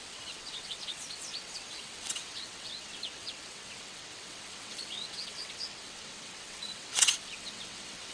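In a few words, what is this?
camera shutter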